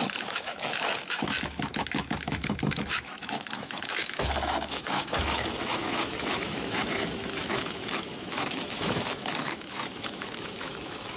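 Knitting needles clicking rapidly and unevenly, with a low hum coming and going in the first half. Near the end the clicking settles into a faster, even ticking.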